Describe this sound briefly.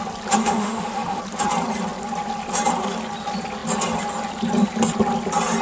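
A stream of water from a small tube pouring and splashing onto plastic toy trucks and into shallow water, over a steady hum.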